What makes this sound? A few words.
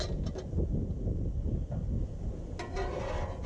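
pepper grinder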